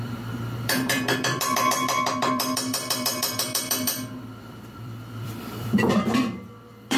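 Spoon stirring and scraping in a metal cooking pot: a quick, even run of clinks for about three seconds, then a couple of louder separate knocks against the pot near the end.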